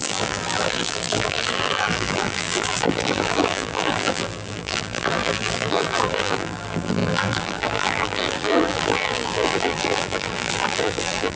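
Stiff cardboard protective covers being handled and pulled away from a car door's interior panel: irregular rustles, scrapes and sharp taps of cardboard and tape.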